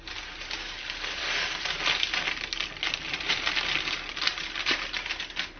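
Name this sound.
paper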